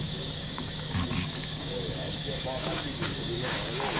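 Forest ambience: a steady high insect drone, with faint chirping calls or distant voices in the background. Short rustling hisses come about a second in and, louder, near the end.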